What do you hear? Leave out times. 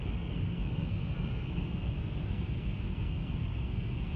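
Steady, loud rushing noise of car wash air blowers, heard from inside the car's cabin.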